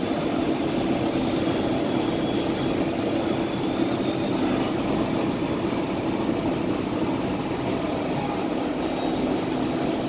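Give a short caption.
CNC turning centre machining a bevel gear blank under flood coolant: a steady machine hum with the hiss of coolant spray.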